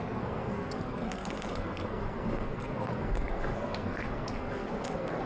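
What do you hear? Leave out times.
Close-up chewing and biting, with many small scattered clicks as leftover mutton tikia crumbs picked up by hand are eaten.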